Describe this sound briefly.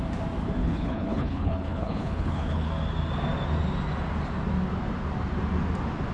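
Steady low rumble of background road traffic.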